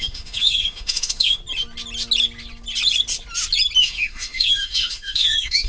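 A flock of caged parakeets chattering, with quick, overlapping high calls throughout.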